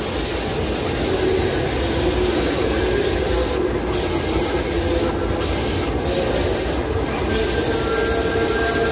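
A power sander running steadily, a continuous whirring hum with a hiss whose highest part drops out briefly a few times.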